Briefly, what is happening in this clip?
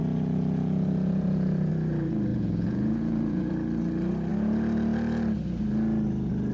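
ATV engine held at high revs with its wheels spinning in deep mud, the revs sagging and climbing back several times as the bogged-down quad is worked through a mud hole.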